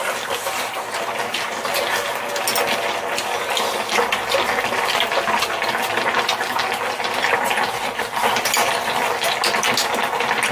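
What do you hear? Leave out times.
Eating at the table: chopsticks and spoons click and scrape against a pan of tteokbokki and small dishes, over a steady liquid bubbling of the stew.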